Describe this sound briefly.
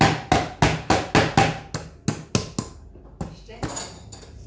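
Repeated knocking on the bottom of an upturned metal cooking pot.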